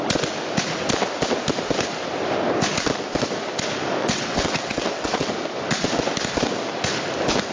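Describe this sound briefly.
Professional aerial fireworks display: a dense, unbroken barrage of shell bursts and bangs over constant crackling.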